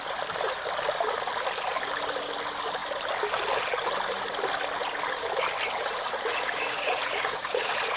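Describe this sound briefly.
Stream water running and trickling steadily over rocks.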